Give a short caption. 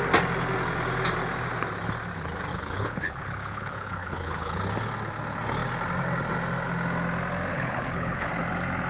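Kubota M6040 SU tractor's four-cylinder diesel engine running as the tractor drives.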